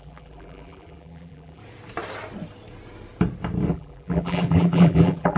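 Flat metal hand file rasping across the edge of a 3D-printed PLA cable clip in quick back-and-forth strokes, about five a second, starting a little past halfway, with a single short scrape before it.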